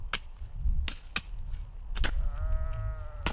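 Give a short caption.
Hand hoes chopping into dry, stony soil.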